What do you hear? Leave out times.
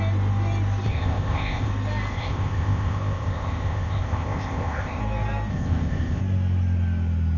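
Tuk tuk's small engine running under way, heard from inside the passenger cab.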